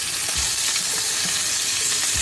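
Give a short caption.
Chicken breasts sizzling steadily in hot oil in a frying pan, with a few sharp clicks of metal tongs against the pan as the pieces are lifted out.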